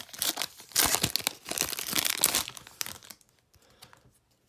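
Foil wrapper of a 2015 Panini Contenders football card pack crinkling as it is torn open. The crinkling stops about three seconds in.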